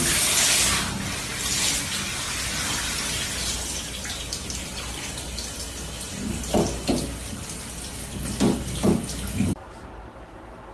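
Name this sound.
shower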